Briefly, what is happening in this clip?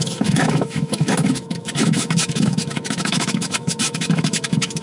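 Rapid, jumbled scraping and clicking of a trowel spreading and combing thinset mortar, played back sped up as in a time-lapse.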